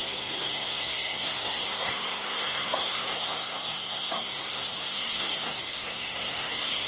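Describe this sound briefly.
Heavy diesel truck idling with a steady hiss and high whine.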